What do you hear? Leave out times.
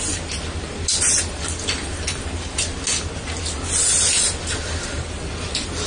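Close-up eating sounds from people eating with their hands.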